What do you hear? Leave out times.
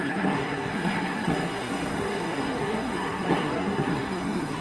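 Class 150 Sprinter diesel multiple unit running slowly into the platform, with a steady rumble of its underfloor diesel engines and wheels.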